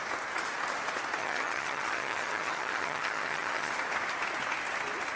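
Crowd applause: many hands clapping in a dense, steady patter.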